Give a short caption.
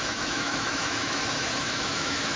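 A 20 kW fiber laser cutting 45 mm carbon steel: a loud, steady rushing hiss from the cutting head's gas jet and the burning kerf, with a faint steady hum.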